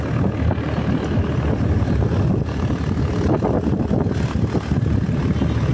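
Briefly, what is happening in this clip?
A motorbike being ridden at steady speed: its engine and tyres running with wind rushing over the microphone.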